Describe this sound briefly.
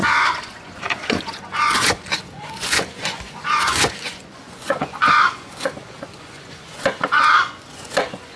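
Chickens clucking over and over.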